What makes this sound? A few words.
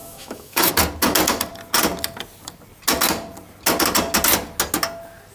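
washing machine dial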